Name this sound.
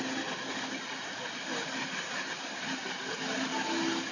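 firework fountain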